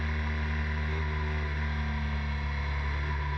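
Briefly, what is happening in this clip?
Triumph Thruxton 900's air-cooled parallel-twin engine running under way, its pitch rising and falling several times as the throttle is opened and eased.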